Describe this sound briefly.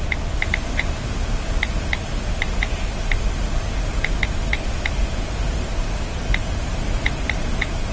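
iPhone on-screen keyboard key clicks: one short, high tick for each key tapped, in quick irregular runs with brief pauses between them.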